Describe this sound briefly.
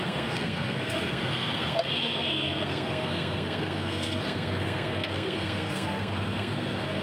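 Steady road traffic noise.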